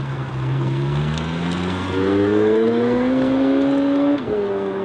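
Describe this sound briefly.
McLaren 720S twin-turbo V8 accelerating.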